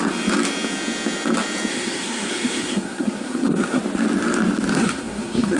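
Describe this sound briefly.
Light knocks, taps and scrapes of a plastic knife cutting through firm no-bake oat bars and striking a plastic container.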